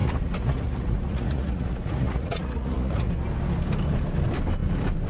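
Nissan truck's VG30 3.0-litre V6 engine running at low speed, heard from inside the cab, with scattered clicks and knocks as the truck moves slowly over rough ground.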